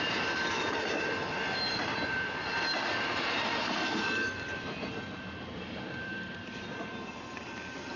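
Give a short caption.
CN intermodal freight train rolling through a level crossing: a dense, steady rumble of cars and wheels with light clicks and a thin, steady high squeal.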